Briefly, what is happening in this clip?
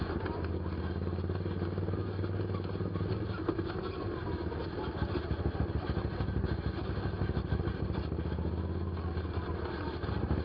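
ATV engine running continuously while riding.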